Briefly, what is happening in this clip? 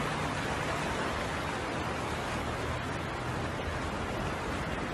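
Steady hiss of rain and running water on a hail-covered street.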